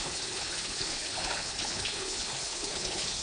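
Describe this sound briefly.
Water running from a tap into a sink while hands are washed under it, with a few splashes and knocks in the stream.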